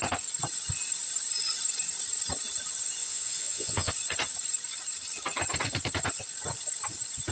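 Short bursts of rapid clicking, four in all, from fastening work on a particleboard cabinet carcass, over a steady high hiss.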